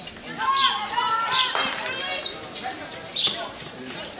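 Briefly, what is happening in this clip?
Field hockey players' voices calling out on the pitch, heard at a distance.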